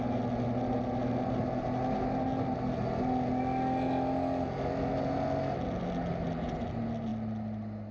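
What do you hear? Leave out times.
A race car's engine heard from inside its cabin, running hard on track, its pitch stepping and gliding up and down with gear changes.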